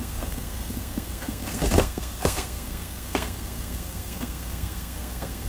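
A kitten scrambling out of a fabric cat tunnel and across carpet to an adult cat's tail: a brief rustling scuffle about one and a half seconds in, then a soft click. A faint steady ticking sounds about once a second underneath.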